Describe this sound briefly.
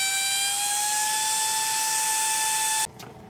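Table-mounted wood router running at high speed, a steady high whine whose pitch sags and rises again several times as boards are fed across its bearing-guided profile bit.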